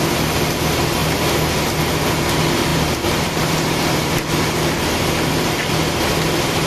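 Sawmill machinery running steadily: an even, loud mechanical hum with constant low tones under a wash of noise.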